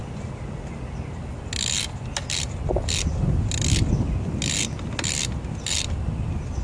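Hand-tool work on a dirt bike: a run of about seven short rasps about half a second apart, over low handling noise.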